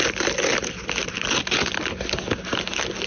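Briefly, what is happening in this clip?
Brown paper mailer being torn open and crumpled by hand: irregular crinkling and ripping paper, in several louder bursts.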